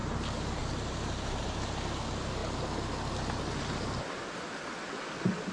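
Steady rushing of shallow creek water running over rocks in a riffle. A low rumble on the microphone lies under it and cuts off about three and a half seconds in. A brief short sound comes near the end.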